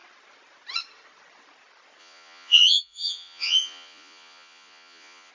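Rainbow lorikeet calling: one short high-pitched call about a second in, then three quick, louder screeches in a row a little past the middle, the first the loudest.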